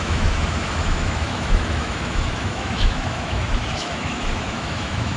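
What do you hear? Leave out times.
Outdoor ambience: a steady low rumble and hiss, with a few faint short chirps and a couple of light clicks.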